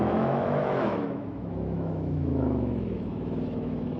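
A motor vehicle accelerating past on the street. Its engine note rises over the first second, is loudest about a second in, then fades away, over a steady low engine hum.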